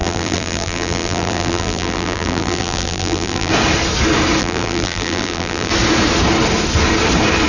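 CT273 steam locomotive moving slowly, venting steam from around its cylinders with a loud, steady hiss. A steady tone runs under the hiss, with small surges about once a second.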